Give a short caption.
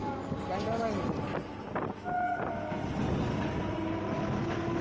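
Electric suburban local train running along the track, heard from on board: a steady rumble of wheels on rails with a steady whine over it.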